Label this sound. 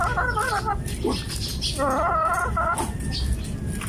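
chicken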